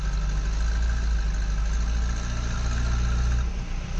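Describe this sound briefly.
Diesel engine of a JCB 3DX backhoe loader running steadily, heard from inside its cab.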